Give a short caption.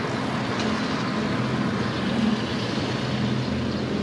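Road traffic on a nearby road.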